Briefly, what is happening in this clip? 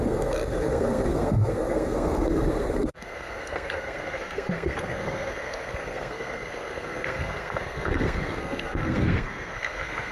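Underwater ambience from a camera recording under water: a steady muffled rush of water with scattered faint ticks.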